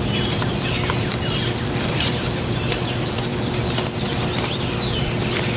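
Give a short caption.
Birds chirping in the background.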